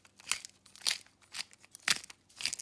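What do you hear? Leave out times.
Hand pepper mill grinding black peppercorns.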